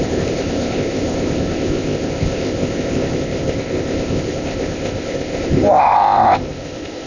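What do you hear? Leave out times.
Steady rushing of typhoon wind and rain buffeting the microphone.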